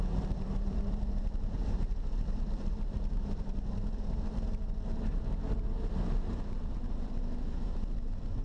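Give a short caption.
Car engine heard from inside the cabin at track pace, its note climbing under acceleration and dropping as it eases off for corners.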